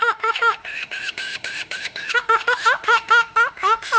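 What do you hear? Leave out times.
Hatchling kookaburra begging as it is hand-fed.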